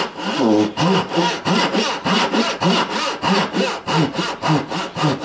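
Japanese pull-stroke backsaw ripping down into the end of a board, quick even rasping strokes as it cuts the pins of a dovetail joint; the sawing stops near the end.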